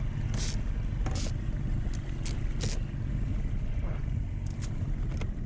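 Tracker outboard motor running steadily at trolling speed, a low drone, with about ten short, sharp noises on top.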